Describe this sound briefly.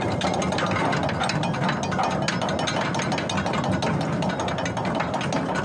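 Ship's anchor chain running out in free fall over the windlass gypsy and through the chain stopper, a continuous, fast clattering rattle of steel links with a steady mechanical hum beneath.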